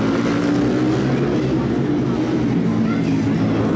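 Small four-stroke engines of mini shifter ATVs racing, running steadily at speed.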